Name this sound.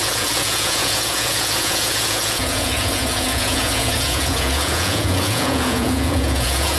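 car engine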